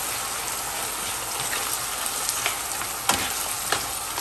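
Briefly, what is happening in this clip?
Chicken pieces sizzling in a frying pan of simmering broth: a steady crackling hiss.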